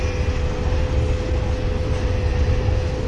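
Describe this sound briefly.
Intermodal freight train rolling past on a mountain grade.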